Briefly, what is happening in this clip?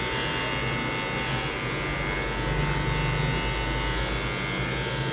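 Electric hair clipper running with a steady buzz, cutting short hair over a comb (clipper-over-comb fading).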